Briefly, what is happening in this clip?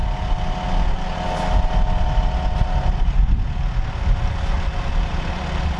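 Tracked excavator's diesel engine running steadily, with a higher hydraulic whine that holds its pitch and dips briefly a few times.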